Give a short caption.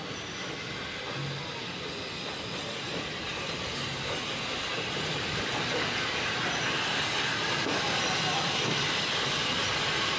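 Steam locomotive SR U class no. 1638 moving slowly tender-first with its coaches, steam hissing and wheels clattering on the rails, growing steadily louder as it draws near. A few sharp clanks stand out along the way.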